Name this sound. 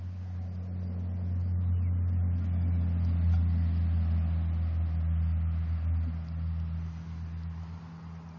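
engine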